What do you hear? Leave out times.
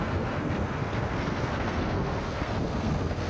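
Racing kart engine running hard through corners and straights, heard from on board with wind buffeting the microphone. The driver says this engine was well down on power.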